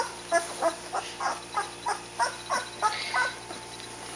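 A 13-day-old Boerboel puppy crying in a steady string of short whimpers, each falling in pitch, about three a second, stopping about three and a half seconds in.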